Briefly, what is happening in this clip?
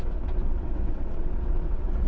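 John Deere 60D mini excavator's diesel engine running steadily under working load, with scattered knocks and clunks of the bucket and arm digging at stumps.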